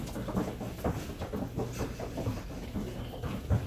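Soft, irregular footfalls of children running barefoot on hallway carpet, over a low steady hum.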